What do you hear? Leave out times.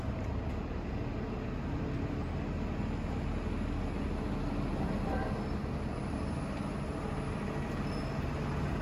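City transit buses running at a curbside stop, one pulling away, with passing street traffic: a steady low engine hum under continuous traffic noise.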